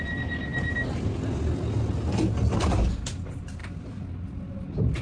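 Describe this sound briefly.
Sydney light rail tram (Alstom Citadis) at a stop.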